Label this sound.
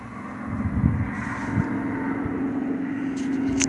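motor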